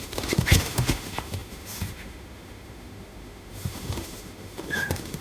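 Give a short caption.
A Pomeranian moving about inside a zipped mesh pet carrier backpack: two spells of scratching and rustling against the fabric and mesh.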